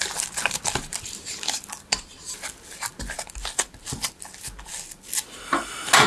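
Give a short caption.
A spatula mixes and scrapes thick choux dough in an enamel saucepan, with scattered taps against the pot.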